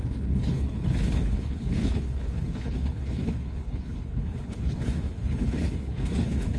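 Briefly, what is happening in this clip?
Bus engine and road rumble, low and steady.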